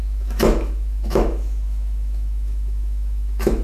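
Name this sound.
hand saw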